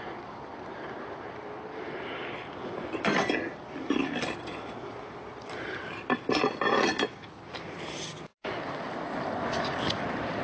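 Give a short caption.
Chrome motorcycle luggage-rack and backrest parts clanking against each other and the concrete floor as they come off the bike.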